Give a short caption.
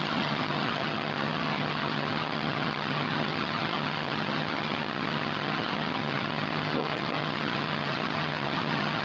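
Fast mountain stream rushing, loud and steady.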